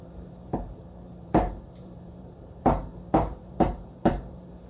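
Kitchen knife jabbed down through a puff pastry pie lid to poke holes in the crust, making six sharp taps at uneven intervals.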